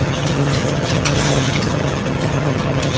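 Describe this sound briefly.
Puppies eating wet raw food from a stainless steel saucer bowl: soft smacking and licking with scattered small clicks, as teeth and claws touch the metal pan.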